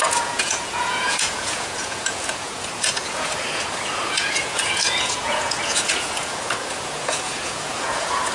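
Irregular sharp clicks and creaks, a dozen or so, the loudest about a second in, from a stick being twisted in a loop of nylon bank line. The twisting winds the cord tight to tension the blade of a wooden frame (bow) saw.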